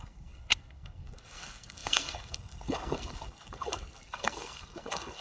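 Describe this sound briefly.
Water splashing and sloshing close to the microphone as a hooked trout thrashes at the surface, in irregular bursts.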